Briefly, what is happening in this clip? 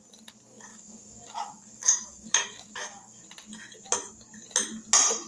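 Metal fork clinking and scraping against a glass bowl in irregular sharp clinks as food is scooped up.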